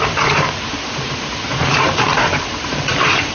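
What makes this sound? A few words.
frying food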